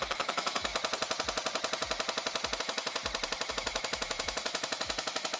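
S&T BAR M1918A2 airsoft electric gun, upgraded with TNT and Lonex parts, firing one long full-auto burst at about 17 shots a second, its gearbox cycling with each shot. The burst stops just before the end.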